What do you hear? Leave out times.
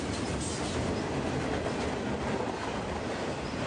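A CN double-stack intermodal freight train of container well cars rolling past close by. It makes a steady loud rumble and rattle of steel wheels on rail, broken by irregular clicks as the wheels cross rail joints.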